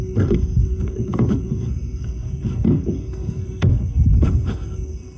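Flat-blade screwdriver clicking and scraping against the metal release lever and plastic mechanism behind a Ford truck's exterior door handle, about five sharp clicks roughly a second apart. The lever is seized with rust and is being forced back toward the rear of the truck.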